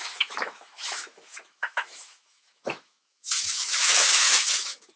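Cloth rustling as a shirt is handled and folded, with scattered soft rustles, then a louder, longer rustle of about a second and a half near the end as the garment is put down beside the seat.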